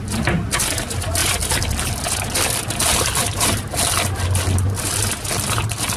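Thin clear plastic packaging bag crinkling and crackling as it is handled in the hands, starting about a third of a second in.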